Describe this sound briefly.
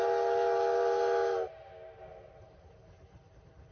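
D51 steam locomotive's whistle.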